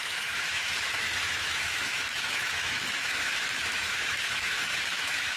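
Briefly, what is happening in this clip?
Model freight train of container wagons rolling past close by on model railway track: a steady rushing rattle of wheels with many quick clicks.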